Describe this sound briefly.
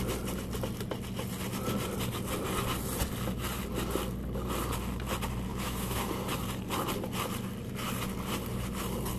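Plastic-gloved hands pressing and smoothing raw meatloaf mixture into a glass loaf pan: faint, irregular squishing and crinkling of the gloves.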